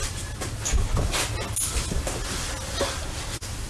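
A steel wheel and tire being pulled off the hub of a drum-brake rear axle and set aside, with a couple of dull thumps about a second in and lighter clicks and scrapes after.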